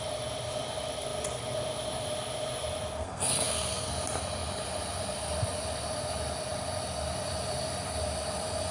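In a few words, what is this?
TIG welder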